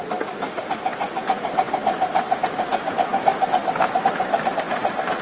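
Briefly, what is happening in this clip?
7¼-inch gauge miniature train running past, a fast even rhythmic beat that grows louder as it comes close.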